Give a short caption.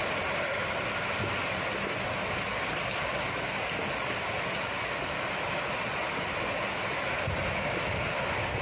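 Steady rain falling, an even hiss with a few faint ticks of drops.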